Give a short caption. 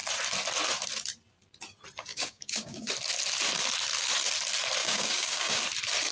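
Thin polythene sheet crinkling and rustling as it is handled and peeled back.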